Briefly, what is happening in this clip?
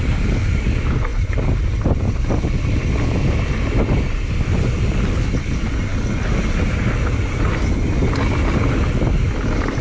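Wind buffeting an action camera's microphone during a fast mountain-bike descent on a dirt trail, mixed with the steady rumble and rapid clattering of the bike and tyres over rough ground.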